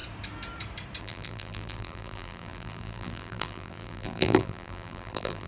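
Small clicks and knocks from hands working fine jumper wire and tools on a TV circuit board: a quick run of light ticks, then a louder knock about four and a half seconds in and a smaller one a second later.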